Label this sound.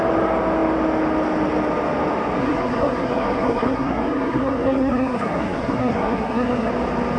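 diesel locomotive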